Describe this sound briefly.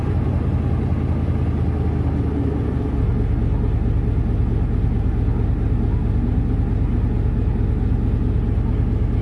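Boat's inboard engine running hard under load while maneuvering a barge.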